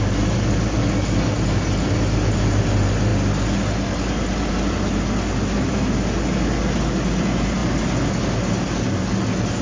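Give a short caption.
A 730 hp big-block Chevrolet 572 cubic-inch V8 running steadily at idle on an engine dyno, with no revving.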